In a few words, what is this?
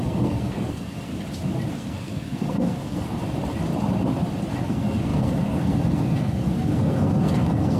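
thunder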